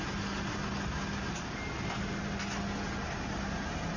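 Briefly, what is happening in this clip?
A steady low mechanical hum over a constant rumble, with a few faint light clicks.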